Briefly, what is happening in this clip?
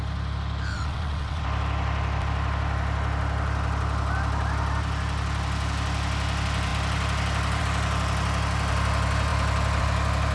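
Flock of chickens clucking and calling now and then.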